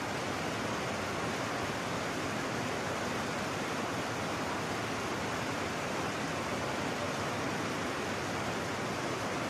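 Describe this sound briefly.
Heavy storm rain falling steadily on trees and banana plants: a loud, even, unbroken hiss.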